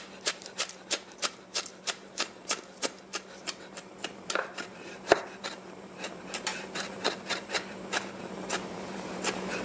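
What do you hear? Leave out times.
Chef's knife chopping green onions on a wooden cutting board.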